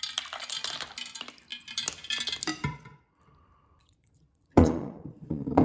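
Ice water poured from a glass jug into a bowl of raw cut potato strips: ice cubes clink against the glass and splash into the bowl for about three seconds. After a short near-silent pause, two loud thuds come about a second apart.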